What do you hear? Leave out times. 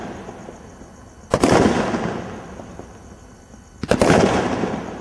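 A Brothers Fanfare 42-shot display combination Roman candle cake firing.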